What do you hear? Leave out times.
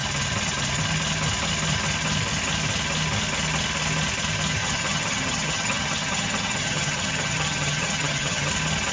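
A vehicle engine idling steadily with a low, pulsing hum, heard from inside the cabin.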